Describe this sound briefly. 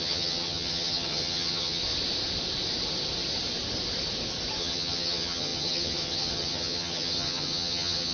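Steady high-pitched chorus of summer insects, with no other clear sound.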